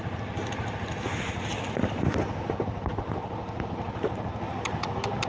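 A puppy's paws crunching and rustling through dry fallen leaves, with several loud knocks near the middle, over a steady low hum.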